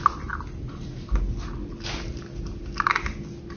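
Small puppy eating dry kibble from a plastic bowl: faint, irregular crunches of chewing.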